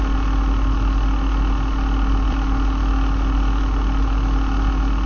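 Steady low electrical hum with a faint hiss, even and unbroken throughout, typical of mains hum picked up by a recording microphone.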